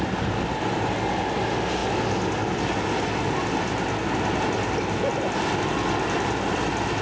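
Loud, steady rumbling noise.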